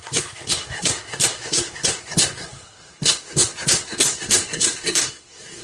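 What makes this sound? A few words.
knife chopping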